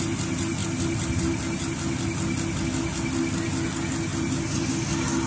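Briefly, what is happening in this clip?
Z1390 CO2 laser cutting machine running while it cuts acrylic sheet. A steady machine hum and hiss runs under a pitched whine from the moving cutting head's drive motors, and that whine pulses quickly for a while.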